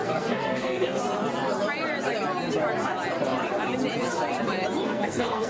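Voices talking over one another with a background of crowd chatter; only speech, no other sound stands out.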